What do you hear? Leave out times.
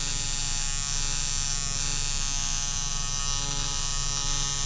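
Coil tattoo machine buzzing steadily as it puts line work into skin.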